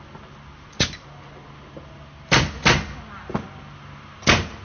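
Pneumatic nail gun firing nails into wooden pallet slats: four sharp shots, one about a second in, two in quick succession about halfway, and one near the end.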